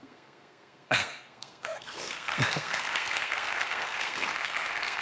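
Audience applauding, building from about one and a half seconds in and holding steady. Just before it, about half a second in, there is a short, sharp breath at the microphone.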